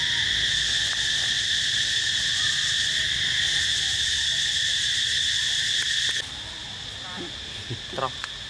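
Steady, loud droning of forest insects in two high pitched tones, which cuts off suddenly about six seconds in. After that there is quieter forest background with a few short wavering animal calls near the end.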